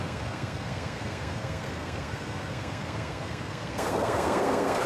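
Rushing whitewater of river rapids, a steady noise that turns suddenly louder and fuller about four seconds in.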